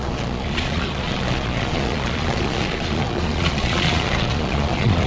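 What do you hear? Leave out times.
Classic runabout speedboat under way: the steady low rumble of its Volvo Penta V8 inboard engine, with water rushing along the hull and wind buffeting the microphone.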